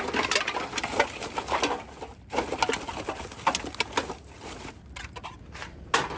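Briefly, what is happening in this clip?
Thin plastic garbage bags crinkling and rustling in irregular bursts as gloved hands tear open a bag and rummage through the trash inside, with bits of clatter from the items being moved.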